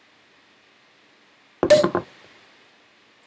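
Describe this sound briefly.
Mostly faint room hiss.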